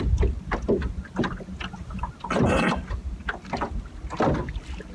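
Choppy lake water lapping against a small aluminum boat's hull in irregular knocks and splashes, over a steady wind rumble on the microphone.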